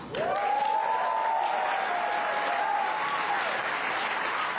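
Crowd applauding, starting about a third of a second in and holding steady, with a drawn-out cheer rising above the clapping over the first three seconds.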